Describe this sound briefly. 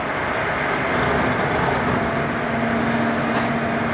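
Workshop machinery running, with metallic clatter and knocks from steel sprocket blanks being pressed and handled.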